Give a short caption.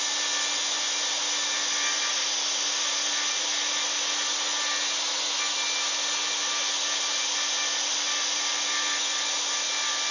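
CNC router spindle running at high speed while a 1/8-inch round nose bit carves into an oak board: a loud, steady whine and hiss of the motor and cutting, without letup.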